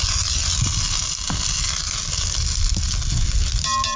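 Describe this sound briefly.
Enchiladas sizzling in a cast-iron Dutch oven set on hot campfire coals, a steady hiss.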